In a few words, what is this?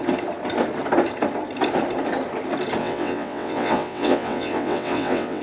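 washing machine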